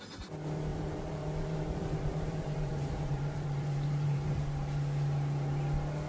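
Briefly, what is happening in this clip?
A battery toy train running on its track.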